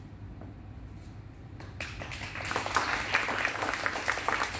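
A group of people applauding, starting about two seconds in; before that only a low steady hum.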